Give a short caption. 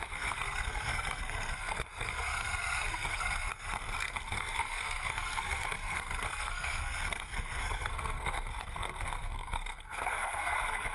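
Onboard sound of a Traxxas Bandit RC buggy with a brushless electric motor driving.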